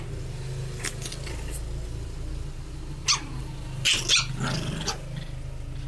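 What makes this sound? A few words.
puppy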